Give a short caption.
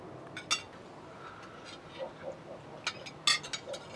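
Metal spoons and forks clinking and scraping against glass plates during a meal, in irregular sharp clicks throughout.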